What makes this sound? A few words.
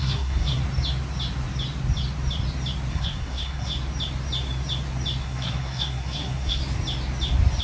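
chirping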